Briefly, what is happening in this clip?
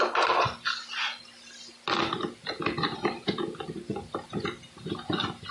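Hand handling a plastic trigger-spray bottle filled with liquid: a run of light, irregular clicks and crackles of fingers gripping and turning the plastic.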